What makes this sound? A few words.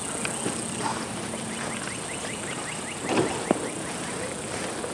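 birds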